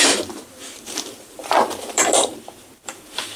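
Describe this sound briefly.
Plastic panels and corner connectors of a DIY cube-storage wardrobe being handled and fitted together: irregular rustles, scrapes and sharp clicks.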